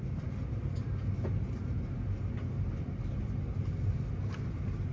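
Steady low rumble of an Airbus A320-200's cabin on the ground at the gate, with a few faint light clicks.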